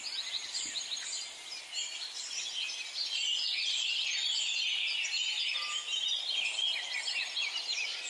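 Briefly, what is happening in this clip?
Dense chorus of many small songbirds chirping and twittering, swelling and fading in loudness.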